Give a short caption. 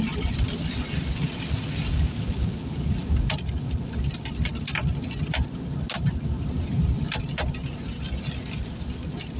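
Steady low rumble of a car's tyres and engine on a wet road, heard from inside the cabin, with scattered sharp ticks of raindrops striking the windscreen at irregular intervals.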